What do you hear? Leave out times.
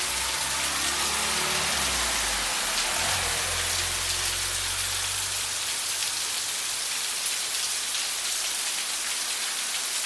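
Heavy rain pouring down onto a paved road and puddles, a dense steady hiss.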